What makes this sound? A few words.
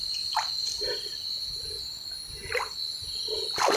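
fish splash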